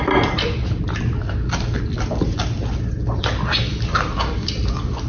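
Close-miked chewing and biting of goat meat: a run of wet mouth clicks and smacks at irregular intervals.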